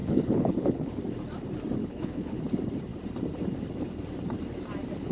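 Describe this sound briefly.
Indistinct voices of people talking, with wind on the microphone.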